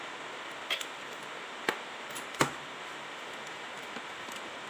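Three sharp clicks about a second apart, the last the loudest, from hands handling the engine parts and connectors of a motor scooter, over a steady hiss. The engine is not running.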